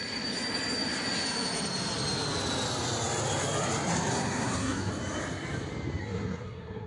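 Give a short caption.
US Air Force Thunderbirds F-16 fighter jets flying low overhead on their landing approach.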